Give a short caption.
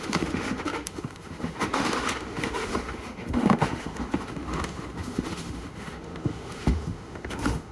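Cardboard shipping box being opened and unpacked by hand: cardboard flaps and packing paper rustling and scraping, with irregular knocks as a cardboard shoebox is handled and lifted out.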